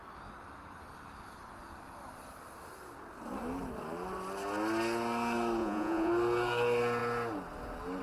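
A motor vehicle engine revving up in a series of rising and falling pitch sweeps, like a car accelerating through its gears. It starts about two and a half seconds in over a steady background hiss and grows louder, with its pitch dropping sharply near the end before climbing again.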